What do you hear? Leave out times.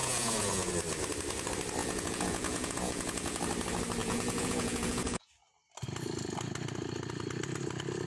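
Oshima 2PS earth auger's two-stroke petrol engine running at high revs while the auger bores into soil, its pitch dipping and rising as the load changes.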